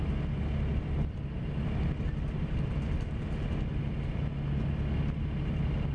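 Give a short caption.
Scania diesel coach engine and road noise heard from a seat near the rear of the cabin while the coach cruises along the highway: a steady low drone with no rise or fall in pitch.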